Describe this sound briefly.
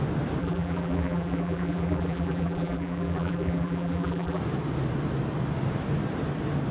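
Boeing 929 Jetfoil running foilborne past, its Allison gas turbines and waterjets making a steady rushing noise with a low hum underneath, mixed with the hiss of its spray.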